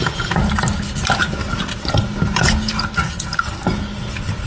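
Wooden spatula scraping and stirring across the bottom of an enameled cast-iron Dutch oven through a thin liquid, with faint, irregular scrapes and squishy liquid sounds: the browned fond being loosened off the bottom of the pot.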